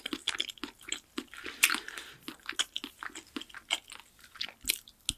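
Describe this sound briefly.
Close-miked biting and chewing of sauce-coated boneless fried chicken, with crisp crunches and many small irregular clicks throughout.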